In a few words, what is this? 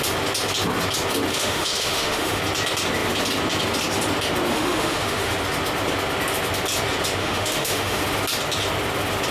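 toothbrush scrubbing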